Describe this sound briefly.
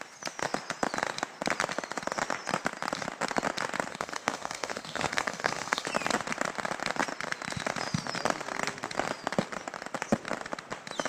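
Thousands of bottle rockets and other fireworks firing at once, set off together by a burning kerosene trough: a dense, unbroken crackle of rapid pops and bangs that holds steady throughout.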